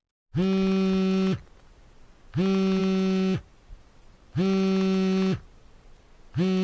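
Phone buzzing with an incoming call: four steady one-second buzzes, about two seconds apart.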